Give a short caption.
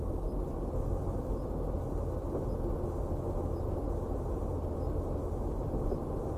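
Steady low rumble of a car driving: tyre and engine noise heard from inside the cabin through a dashcam microphone.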